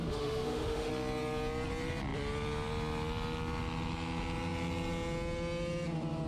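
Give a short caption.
Small mini-motorcycle engine running hard under way.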